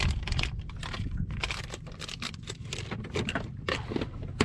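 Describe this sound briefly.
Irregular small clicks and rattles of fishing tackle being handled while a micro jig is swapped for another, over a steady low rumble.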